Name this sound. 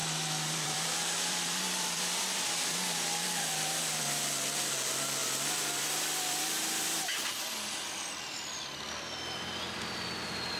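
tractor engine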